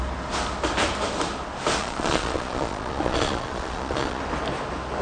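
A person shifting and settling onto a padded treatment table as he lies down on his back: several short rustling, shuffling noises over a steady low room hum.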